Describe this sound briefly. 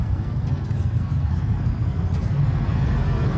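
Steady low rumble of motor traffic, with a few faint clicks over it.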